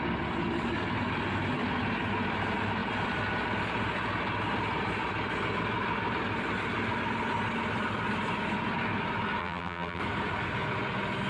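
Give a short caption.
TAFE 5900 DI tractor's diesel engine running steadily while it drives the front loader's hydraulics, lifting the bucket.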